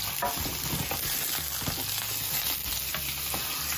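Dried chiles, onion and garlic sizzling steadily in hot oil in a stainless steel saucepan, with scattered clicks of tongs turning them against the pan.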